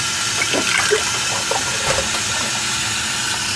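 Thick barbecue sauce pouring from a stainless steel bowl through a plastic funnel into a glass mason jar, filling it, with a few light knocks of the bowl and funnel in the first two seconds or so.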